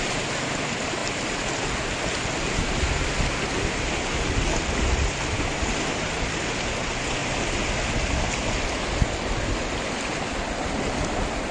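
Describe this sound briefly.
Muddy flash-flood water rushing steadily, with wind gusting on the microphone.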